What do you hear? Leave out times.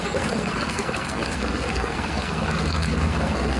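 Shallow river water trickling steadily over rocks.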